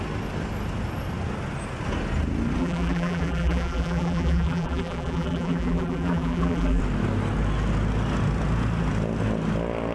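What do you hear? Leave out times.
Busy city street traffic heard from close among the vehicles: the engines of jeepneys, motorcycles and cars running steadily alongside.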